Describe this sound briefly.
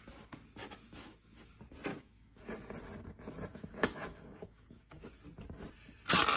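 Hands handling a large cardboard TV box and its plastic strapping bands.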